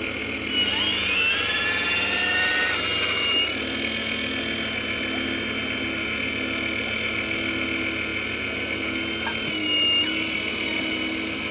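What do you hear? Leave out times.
Radio-controlled scale Hitachi Zaxis 870 LCH hydraulic excavator running as it digs, its pump and motors giving a steady whine whose pitch shifts briefly a few times.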